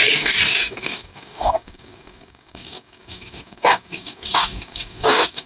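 Liquid poured from a glass measuring jug into flour in a stainless steel mixing bowl, a steady pour that fades out about a second in. Then a few faint, short scrapes and rustles as a hand mixes the wet flour into dough in the bowl.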